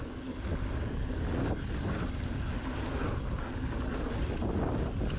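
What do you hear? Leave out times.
Wind buffeting the microphone of a mountain bike camera, over the rumble of tyres rolling on a dirt single-track trail, with occasional short knocks from the bike going over bumps and a faint steady low hum underneath.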